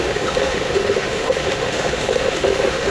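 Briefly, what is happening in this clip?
Creek water rushing, a steady unbroken watery noise.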